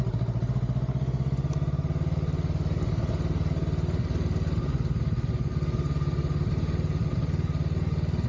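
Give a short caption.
Honda Rebel 500's parallel-twin engine running at low revs as the motorcycle is ridden slowly, its pitch shifting up and down now and then with the throttle.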